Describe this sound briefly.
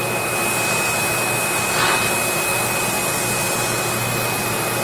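Windsor Versamatic VS18 commercial upright vacuum running steadily with a high, thin whine.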